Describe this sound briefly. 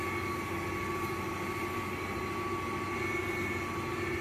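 Versatile 365 tractor's Cummins diesel engine running steadily, heard from inside the cab as the tractor drives, with a thin steady whine above the engine note.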